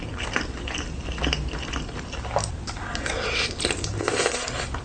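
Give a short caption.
Close-miked eating sounds: biting and chewing pieces of braised pork back rib and kimchi, with wet, squishy mouth sounds and many short sharp clicks.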